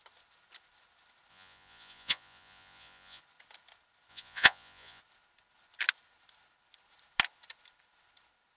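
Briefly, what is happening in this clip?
Irregular light clinks, rattles and crackles of copper transformer windings and small scrap parts being pulled and handled by hand.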